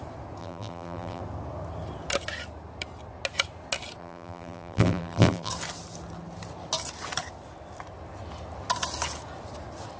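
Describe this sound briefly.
A long metal spoon clinking and scraping against a glass food-processor bowl and a stainless steel mixing bowl while scooping wet chopped seasoning onto fish and turning it. Scattered clinks and scrapes.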